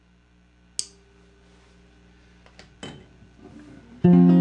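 A lighter clicks sharply as a cigarette is lit, over a faint steady electrical hum. About four seconds in, a chord is strummed on an archtop guitar and rings out loudly.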